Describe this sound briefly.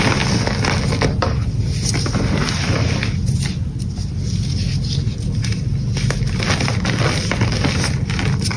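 Comet scouring powder and crumbled Comet slabs crunching and rustling as a gloved hand crushes, squeezes and presses them in a sink, in irregular soft bursts over a steady low hum.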